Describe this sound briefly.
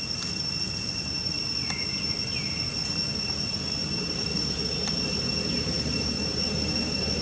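Steady high-pitched drone of cicadas, unbroken throughout, over a low rumble, with a few short falling chirps scattered through it.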